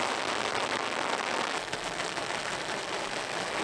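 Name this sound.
rain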